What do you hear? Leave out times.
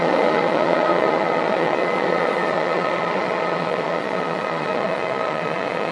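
Airbus A320 jet engines running at taxi power as the airliner taxis.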